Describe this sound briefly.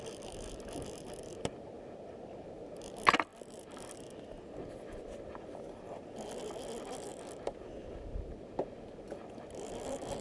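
Conventional fishing reel being handled and cranked: a few sharp clicks from the reel and its lever, and spells of a faint whirring hiss as the spool turns. Under it runs a steady low background rush.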